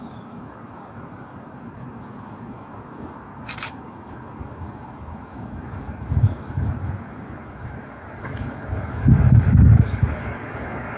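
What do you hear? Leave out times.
Insects singing in a steady, high, even buzz from the trees, with a faint pulsing beneath it. A low hiss runs under it.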